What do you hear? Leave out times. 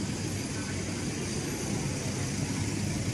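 Steady low rumble of city street traffic, engines of passing vehicles running with no single standout event.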